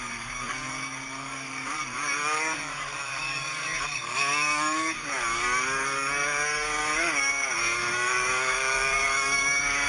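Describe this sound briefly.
Suzuki AX100 two-stroke single-cylinder race motorcycle engine heard onboard at racing speed, revving up again and again, with the pitch falling sharply at each upshift and when the throttle is eased for corners.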